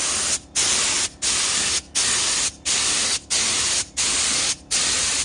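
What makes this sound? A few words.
paint spray gun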